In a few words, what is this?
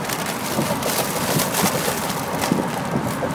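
foil balloon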